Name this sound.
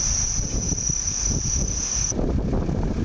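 insect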